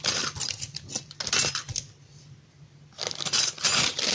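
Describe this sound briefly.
Small clear plastic bag crinkling and rustling as gold metal album corners are slipped back into it, with light metallic clinks. The rustling comes in irregular bursts.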